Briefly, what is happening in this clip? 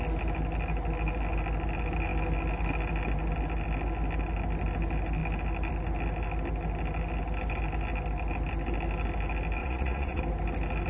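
Alaska Railroad diesel locomotive running steadily along the track.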